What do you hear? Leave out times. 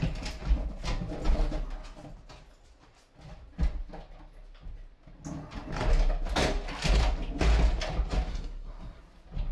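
A stainless steel kitchen sink being set into a countertop cutout and shoved and worked by hand: irregular clunks, knocks and scraping of metal on the counter.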